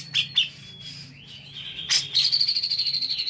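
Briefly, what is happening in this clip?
Cucak jenggot (bearded bulbul) calling in a loud, varied chatter of sharp chirps.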